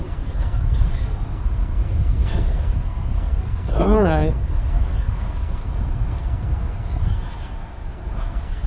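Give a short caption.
Steady low rumble of wind on the microphone and choppy water around a kayak in rough swells.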